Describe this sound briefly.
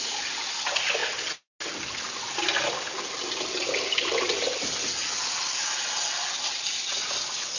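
Water running steadily into a dog-grooming tub as a wet dog is washed and rinsed, with small splashes.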